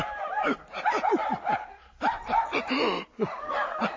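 A man's voice imitating animal calls to rouse dogs: a short held note, then quick runs of falling yelps, about five a second, that sound more like a chimpanzee.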